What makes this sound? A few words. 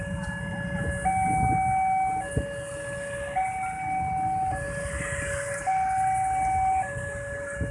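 level crossing alarm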